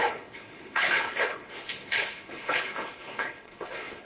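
Loose wooden bed slats knocking and clattering against each other as the bundle is handled, a string of sharp wooden knocks.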